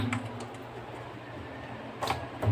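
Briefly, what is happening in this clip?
Scattered clicks and knocks of red and white RCA audio plugs being handled and pushed into the rear jacks of a DVD player.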